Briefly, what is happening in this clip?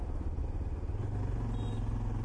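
Yezdi Adventure motorcycle's single-cylinder engine running steadily while riding along the road.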